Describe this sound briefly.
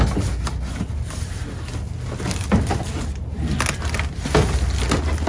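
Cardboard boxes and a plastic tote being shifted and lifted in a pickup truck bed: scattered knocks, scrapes and cardboard rustles.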